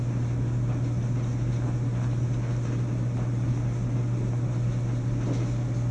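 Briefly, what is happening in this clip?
Steady low mechanical hum with a few sharp clicks now and then.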